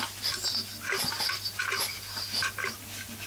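Handling noise: irregular light clicks and knocks as a Husqvarna 44 chainsaw is moved about and set down on the work surface.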